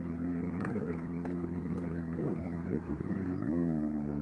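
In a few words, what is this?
motorcycle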